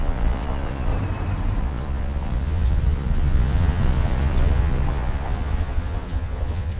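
Steady street traffic noise: a continuous low rumble with no single event standing out.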